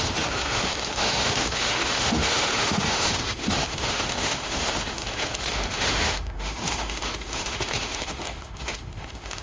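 Plastic zip-top bags crinkling and rustling as hands rummage through a tote full of bagged toy figures, with a few sharper knocks.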